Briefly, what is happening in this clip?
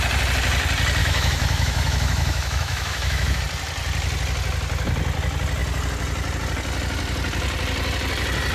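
KTM 790 Adventure R's parallel-twin engine idling steadily.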